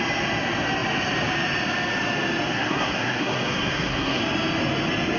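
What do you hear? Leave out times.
Turbofan engines of an Airbus A310-300 airliner running at idle on the apron as it is parked: a steady jet roar with whining tones that slide slowly in pitch.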